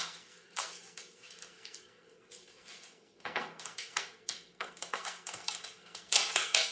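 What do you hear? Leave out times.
White plastic bag wrapping crinkling and rustling in irregular crackly bursts as it is pulled and handled.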